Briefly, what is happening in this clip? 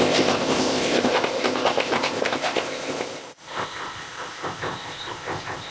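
Freight wagons rolling past close by, steel wheels clattering over the rail joints with a dense run of clicks, fading as the last wagon clears.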